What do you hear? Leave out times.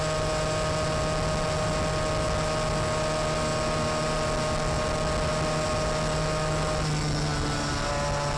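Moped engine running at a steady pitch under way.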